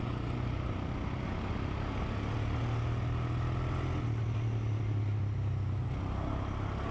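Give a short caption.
Quad bike (ATV) engine running while riding at speed, heard from the rider's seat. It is loud and fairly steady, with a broad rushing noise over the engine note.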